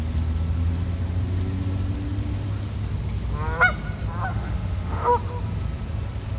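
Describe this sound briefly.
Canada geese honking.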